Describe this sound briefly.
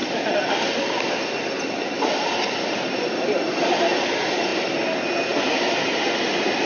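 Steady outdoor background noise.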